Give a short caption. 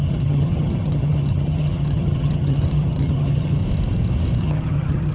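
Taiwan High Speed Rail 700T train running at speed, heard inside the passenger cabin.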